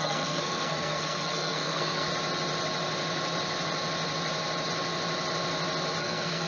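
Gardner 2H30-30 double disc grinder's right grinding head running steadily under its 30 hp three-phase spindle motor, which turns a 30-inch wheel. A constant low hum with a steady higher tone, unchanging throughout.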